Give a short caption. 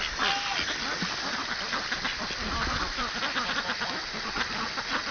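A flock of domestic ducks quacking and chattering in a dense run of short calls, with a goose honking now and then.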